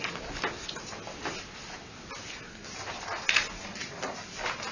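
Papers being handled and leafed through on meeting-room tables: scattered short rustles and light knocks, the loudest about three and a half seconds in.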